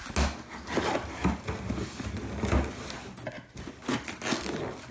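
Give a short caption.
Handling noise from a present being unwrapped and its cardboard box opened by hand: rustling of paper and cardboard broken by several sharp knocks and thumps.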